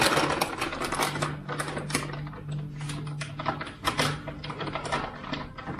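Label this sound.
clicking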